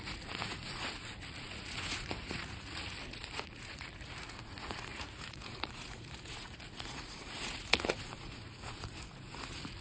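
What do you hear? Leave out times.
Thin plastic courier mailer bag crinkling and rustling in irregular bursts as it is handled.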